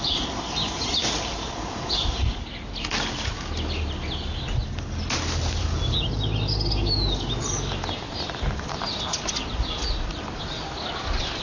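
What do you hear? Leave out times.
Small birds chirping repeatedly, with scattered clicks and knocks and louder bursts of rustling.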